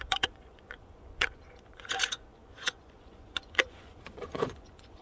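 Brass cartridges being pushed one at a time through the side loading gate of a .45-70 lever-action rifle: a series of sharp metallic clicks and clacks at uneven gaps.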